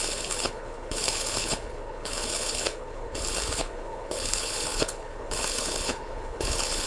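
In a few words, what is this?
welding arc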